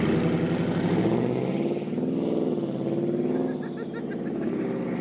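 A motor vehicle's engine running and revving, its pitch rising and falling a couple of times.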